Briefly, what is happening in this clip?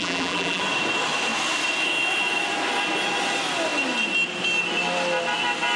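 A column of motorcycles riding past, engines revving up and falling away one after another, with horns sounding over them.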